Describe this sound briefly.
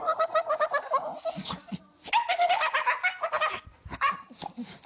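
Staffordshire Bull Terrier making high-pitched, rapidly pulsing whining vocalizations in two main bouts with a shorter one after them, its way of asking to play.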